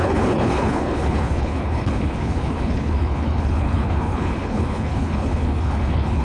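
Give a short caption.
Diesel-electric locomotive No. 4511 running close by.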